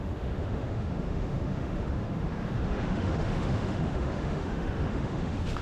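Steady wind noise rumbling on the microphone, mixed with heavy surf washing against the rocks. A brief high click near the end.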